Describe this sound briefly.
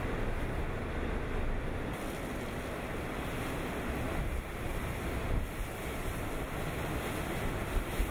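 Typhoon eyewall wind and driving rain, a steady loud rush with wind buffeting the microphone.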